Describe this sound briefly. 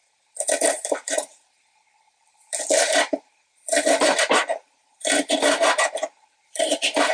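Chef's knife mincing garlic on a wooden cutting board.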